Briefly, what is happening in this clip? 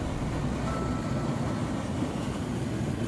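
Water gushing from a concrete canal outlet and churning into the channel below, a steady rushing.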